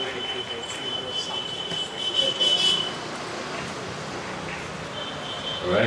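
A high steady tone rings through the PA system for about three seconds, growing louder before it stops, and comes back briefly near the end, over low murmuring voices.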